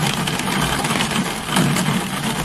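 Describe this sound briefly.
Rain falling steadily on a car, a dense patter of drops striking the body with no let-up.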